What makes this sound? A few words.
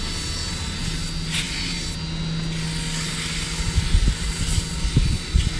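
wood lathe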